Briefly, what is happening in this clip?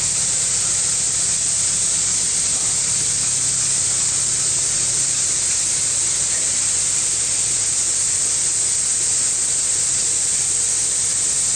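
A loud steady hiss, like pressurized air escaping, over a low hum.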